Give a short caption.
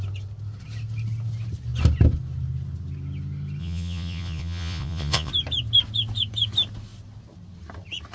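A flock of meat chickens clucking and peeping.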